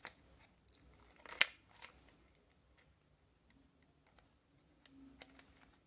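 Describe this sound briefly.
Plastic parts of a Bluetooth speaker's housing and its control board being handled and pressed into place, giving scattered small clicks and knocks.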